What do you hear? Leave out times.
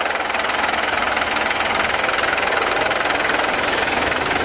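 Light helicopter hovering, its rotor and turbine running steadily.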